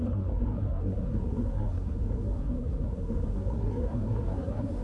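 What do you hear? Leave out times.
Steady wind and road rumble from riding a road bike at race speed, with wind buffeting the microphone and tyres humming on the pavement.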